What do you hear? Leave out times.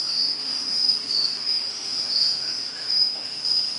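Crickets chirping in a continuous, fast-pulsing high-pitched trill, with a faint steady low hum underneath.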